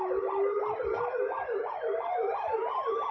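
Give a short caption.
Police siren.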